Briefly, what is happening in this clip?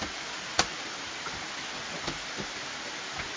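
Irregular sharp knocks and clicks over a steady hiss.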